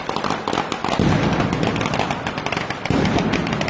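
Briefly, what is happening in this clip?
Mascletà firecrackers.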